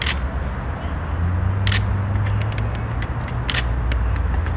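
Sharp clicks: three louder ones about a second and a half apart, with a run of quicker, fainter clicks in the second half, over a steady low hum.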